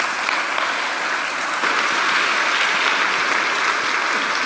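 A large audience applauding, a dense, steady clapping that holds at an even level throughout.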